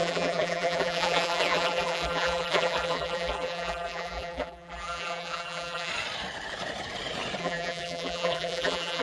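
Toy remote-control monster truck driving over grass and gravel, its electric motor and gearbox whirring steadily, easing off briefly about four and a half seconds in.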